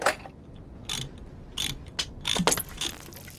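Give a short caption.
Socket ratchet wrench clicking in short, uneven bursts as it works a bolt on a motor scooter, with occasional knocks of metal tools.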